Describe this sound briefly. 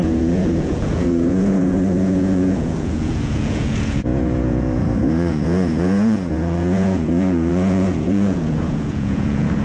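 Dirt bike engine heard from the rider's seat, revving up and down again and again as it accelerates and changes gear.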